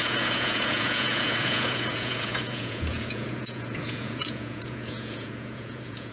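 Metal lathe running with a half-inch ball end mill cutting a cup into a brass part, then winding down: its steady hum fades gradually as the chuck comes to rest. A few light clicks and ticks come in the second half.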